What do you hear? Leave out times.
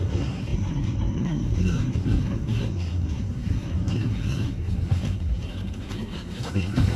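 Tram heard from inside the passenger cabin.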